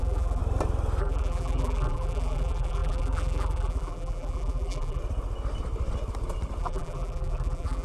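Honda CT125's single-cylinder four-stroke engine running as the bike rides along a rough dirt track, with a heavy low rumble that eases about four seconds in. A few sharp knocks along the way.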